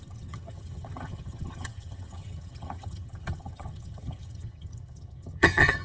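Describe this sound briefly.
Chicken broth at a rolling boil in a stainless steel stockpot, a steady irregular bubbling.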